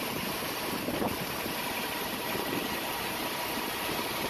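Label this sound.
truck engine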